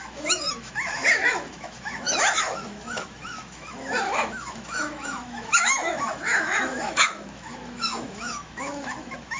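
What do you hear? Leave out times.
A litter of three-week-old Doberman puppies calling constantly as they play-fight, many short high yips and whines one after another, with scattered clicks and knocks.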